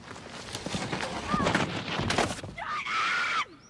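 Horse's hooves knocking and scrabbling as it rears and falls over backwards, then a high, shrill cry about three seconds in. The cry cuts off suddenly.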